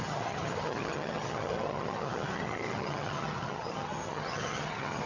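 Several electric off-road RC buggies racing at once, their motors whining up and down in pitch as they accelerate and brake, over a steady rush of tyre noise echoing around a sports hall.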